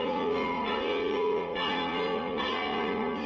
Soundscapes > Urban
Recorded in Kotor old town by phone, recording features the resonant chimes of Kotor’s historic church bells.